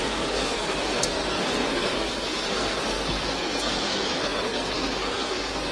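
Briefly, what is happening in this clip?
Steady rain falling, with a few sharper drop ticks here and there.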